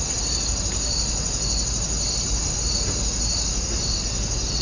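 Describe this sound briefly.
Insects chirring in the woodland.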